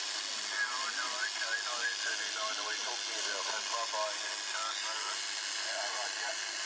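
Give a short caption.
Homebrew direct-conversion receiver on the 80 m band playing loud, steady band hiss through its speaker, with faint garbled single-sideband voices of radio amateurs coming through the noise. The receiver has no audio bandwidth filtering, so the hiss is wide open and very noisy, which is typical of 80 metres.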